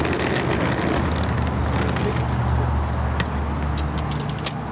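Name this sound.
car engine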